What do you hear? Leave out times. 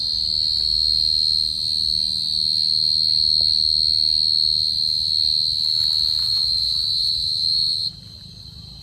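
Cricket singing one continuous high-pitched trill.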